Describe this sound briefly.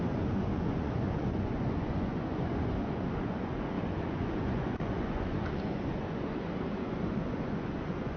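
Atlantic surf washing onto the beach.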